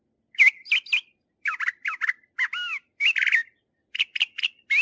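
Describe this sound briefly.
Brown thrasher singing.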